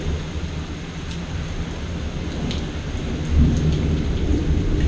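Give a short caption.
Thunder rolling over steady rain.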